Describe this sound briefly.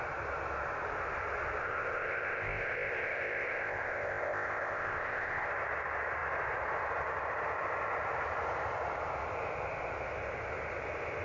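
Jet engines of a Boeing 737-800 heard from far off as the airliner moves slowly along the runway.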